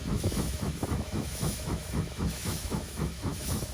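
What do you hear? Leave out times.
LSWR T3 class 4-4-0 steam locomotive No. 563 running under steam, heard from its footplate: a steady, even rhythm of exhaust chuffs over the rumble of the wheels on the rails.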